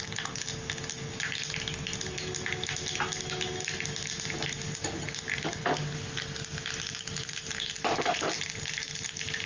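Mustard seeds, cumin and urad dal sizzling and crackling in hot oil in a small pan, a dense run of small pops over a steady hiss: a South Indian tempering frying while the urad dal turns golden.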